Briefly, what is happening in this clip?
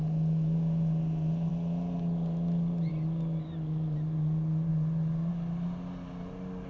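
Jeep Cherokee XJ engine held at high, steady revs under load in deep mud.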